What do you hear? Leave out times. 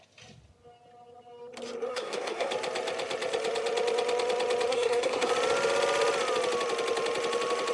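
Singer 500A sewing machine running and stitching: a steady motor whine over rapid needle strokes.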